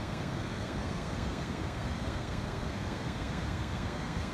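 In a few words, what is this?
waterfall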